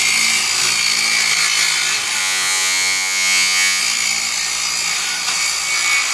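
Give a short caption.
Ryobi cordless circular saw running and cutting through a thin plywood sheet.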